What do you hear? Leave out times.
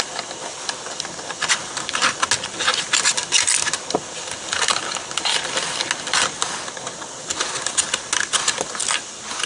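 Plastic laptop case clips clicking and snapping as the keyboard deck is pried off the base with a plastic pry tool: a long run of small clicks, with two sharper snaps.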